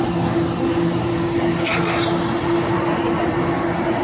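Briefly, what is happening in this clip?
A machine running with a steady low hum, over constant background bustle.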